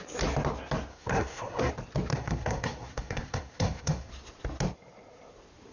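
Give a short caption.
Pastry dough being worked by hand on a wooden board.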